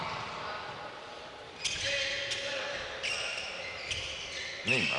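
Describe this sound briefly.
Badminton hall sound: sharp racket-on-shuttlecock hits and footfalls from several courts, with short sneaker squeaks on the court floor, all echoing in the big hall.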